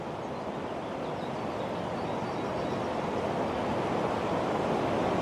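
Steady rushing noise, slowly growing louder.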